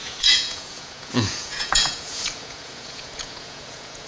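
Metal spoon clinking and scraping against a cast-iron skillet while scooping out hash: one sharp clink about half a second in, then a few softer knocks and scrapes.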